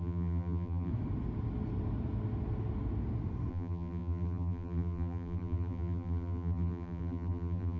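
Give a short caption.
Steady cabin roar inside a Boeing 737 MAX 9 descending on approach to land, from airflow and its CFM LEAP-1B turbofan engines. The noise is heavy in the low end, with a faint steady hum over it.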